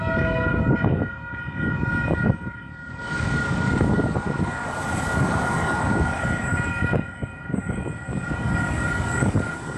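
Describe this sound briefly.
Railway level-crossing warning bells ringing continuously as a train approaches, over gusty wind buffeting the microphone.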